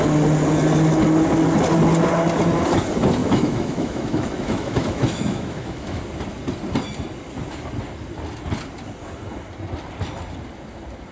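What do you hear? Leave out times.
Island Line Class 483 electric unit (ex-London Underground 1938 tube stock) moving off.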